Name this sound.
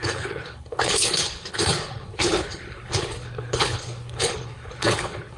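footsteps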